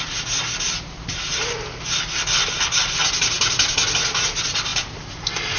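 Paper blending stump rubbing faintly over graphite on sketch paper, a soft continuous scratchy rubbing.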